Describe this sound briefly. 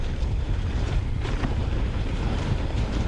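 Wind buffeting the microphone of a handlebar- or body-mounted camera on a mountain bike moving at speed. Under it, the tyres roll over dirt and dry leaf litter, with small rattles and clicks from the bike.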